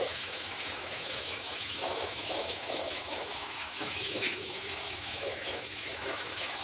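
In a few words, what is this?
shower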